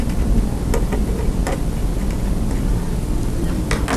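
Felt-tip marker writing on a paper worksheet: a few short, irregular scratchy ticks as the last letters are stroked in, over a faint steady low hum.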